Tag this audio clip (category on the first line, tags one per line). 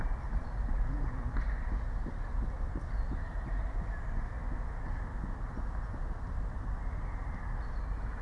Soundscapes > Nature
soundscape
field-recording
phenological-recording
natural-soundscape
meadow
alice-holt-forest
raspberry-pi
nature